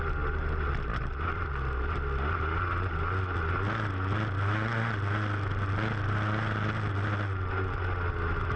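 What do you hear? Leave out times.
Dirt bike engine heard from a camera on the rear fender, revving up and falling back again and again as the rider accelerates and shifts across rough ground. Knocks from bumps and thrown dirt, and wind noise, run under the engine.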